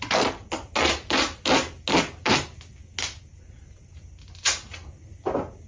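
Duct tape being ripped off the roll in short jerks: a quick series of about eight harsh rasping rips, roughly three a second, then three more single rips spaced further apart.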